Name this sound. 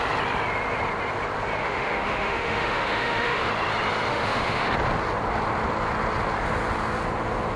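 vehicle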